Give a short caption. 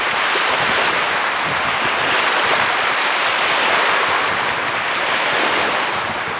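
Steady rushing outdoor noise that swells and fades slowly.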